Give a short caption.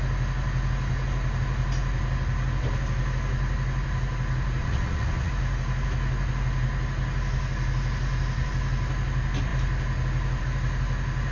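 A 1996 bucket truck's engine running steadily and evenly, with a few faint clicks over the top of it.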